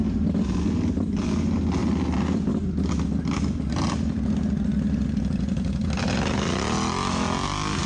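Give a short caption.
Can-Am ATV engine running under the rider, rising and falling in revs as it works along a rough dirt trail.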